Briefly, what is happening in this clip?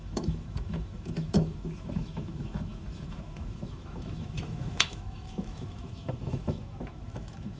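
Light clicks, taps and scrapes from a door's metal mail slot flap as it is held open by hand and pawed at by a cat from inside.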